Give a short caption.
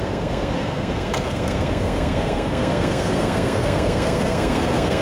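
Skateboard wheels rolling over street pavement: a steady low rumble that grows slowly louder, with a few light clicks.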